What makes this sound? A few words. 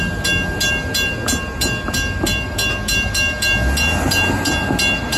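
crossing bell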